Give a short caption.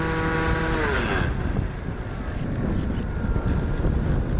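Model airplane's motor and propeller running with a steady, buzzing hum, heard from a camera on board.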